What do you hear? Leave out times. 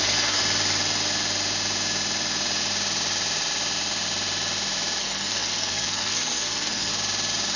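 Belt grinder running with a wooden block pressed against its sanding belt: a steady motor hum under a loud, even sanding hiss.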